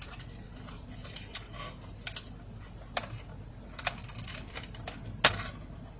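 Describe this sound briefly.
Clear plastic food container being handled and opened: scattered sharp crackles and clicks of thin plastic.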